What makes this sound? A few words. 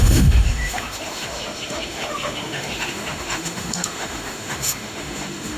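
bird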